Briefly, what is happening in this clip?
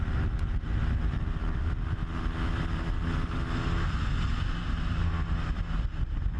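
Bajaj Pulsar 200's stock single-cylinder four-stroke engine running hard at racing speed through an aftermarket exhaust, its pitch dropping and climbing again a few times as it shifts gears. Wind rushes over the microphone throughout.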